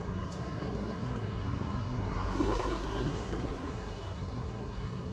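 Motorbike engine running steadily amid road traffic noise.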